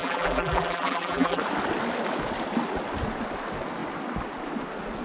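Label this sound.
running water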